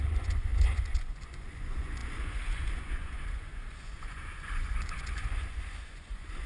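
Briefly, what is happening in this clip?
Wind buffeting a GoPro's microphone as a snowboard slides down a packed piste, its base and edges scraping over the bumpy, cut-up snow.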